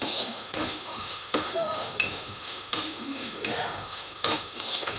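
Chopped onion, grated carrot and green chilli sizzling in oil in a kadai while a spatula stirs and scrapes through them in irregular strokes.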